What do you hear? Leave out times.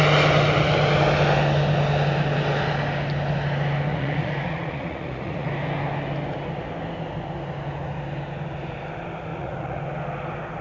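Short SC.7 Skyvan's two Garrett TPE331 turboprops at takeoff power through the takeoff roll and climb-out.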